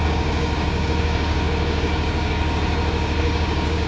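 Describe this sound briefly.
Diesel engine of a Jungheinrich DFG670 forklift running steadily while the mast raises the forks.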